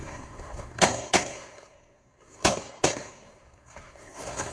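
Four pistol shots fired in two quick pairs, the pairs about a second and a half apart, each shot followed by a short echo.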